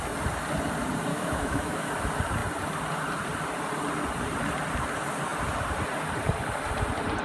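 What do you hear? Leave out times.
Steady running noise of a 7¼-inch gauge miniature steam train hauled by a model Britannia locomotive, heard from a passenger car: wheels rolling on the track, with the locomotive working ahead.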